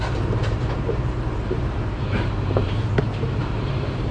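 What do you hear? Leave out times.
Kitchen prep clatter.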